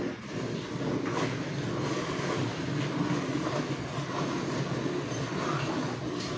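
Cow being hand-milked: alternating streams of milk squirting from the teats into a steel bucket full of froth, making a steady, even noise.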